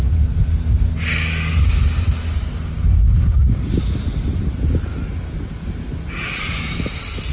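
A man's two long, audible breaths while he pulses in and out of downward-facing dog, one about half a second in and one near the end, over a continuous low rumble.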